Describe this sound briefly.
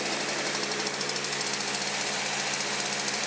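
Toro S-620 snowblower's two-stroke engine running fast and steady just after a cold start.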